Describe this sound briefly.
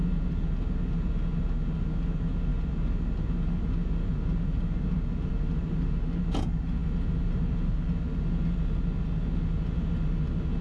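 Steady low rumble of a vehicle driving along a road, engine and tyre noise together.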